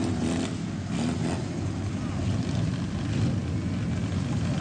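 Deep, loud exhaust rumble of a lowered, straight-piped old Japanese sedan rolling slowly past at low revs, steady throughout.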